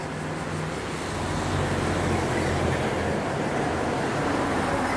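Low vehicle rumble with a steady hum, growing louder over the first couple of seconds and then holding.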